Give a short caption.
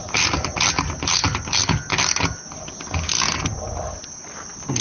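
Hand socket ratchet clicking in several quick runs with pauses between, as a nut is snugged down on a strut-channel roof rack mount. Crickets chirp steadily throughout.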